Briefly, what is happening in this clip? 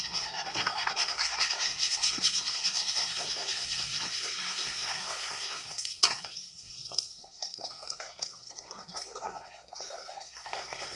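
Semolina golgappa puris sizzling and crackling as they deep-fry in hot oil in an iron kadhai.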